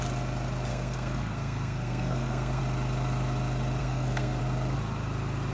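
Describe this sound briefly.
Honda GX390 petrol engine running steadily as it drives the Krpan CV18 log splitter's hydraulic pump.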